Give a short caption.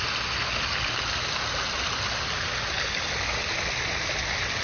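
Water fountain running: a steady, unbroken splash of falling water.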